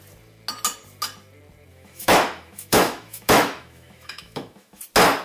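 Mallet blows on a wheel-bearing race being driven into the bore of an aluminium Jaguar IRS hub carrier. A few light taps come first, then four heavy blows, three of them about half a second apart and the last near the end. The race is going in crooked.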